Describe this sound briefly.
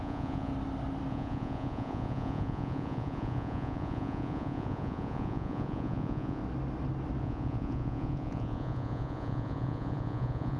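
Diesel locomotive engine idling with a steady low hum.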